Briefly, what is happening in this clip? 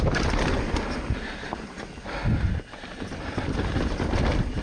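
Mountain bike descending a rough dirt singletrack at speed: tyres rumbling over dirt, roots and rock, with irregular thumps and rattles from the bike as it hits bumps.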